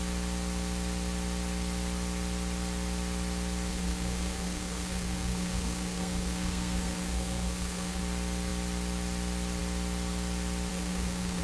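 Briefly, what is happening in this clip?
Steady electrical mains hum with a buzzy stack of overtones and an even hiss over it, unchanging. No sound from the room comes through it: the audio feed carries only interference.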